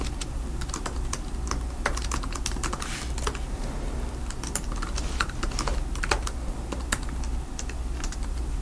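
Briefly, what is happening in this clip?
Typing on a computer keyboard: a fast, irregular run of key clicks with short pauses, over a low steady hum.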